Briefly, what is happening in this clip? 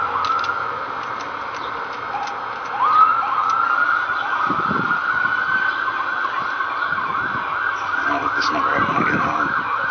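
Emergency vehicle siren passing in the street: a few short rising whoops.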